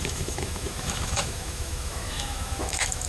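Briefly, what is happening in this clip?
Fresh green chillies being snapped in half by hand, one at a time.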